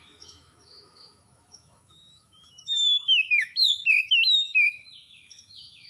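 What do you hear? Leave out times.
Oriental magpie-robin singing.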